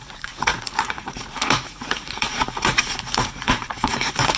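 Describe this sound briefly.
Fingers picking at and tearing open a cardboard advent-calendar door.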